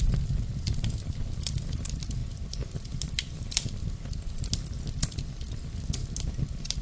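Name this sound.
fireplace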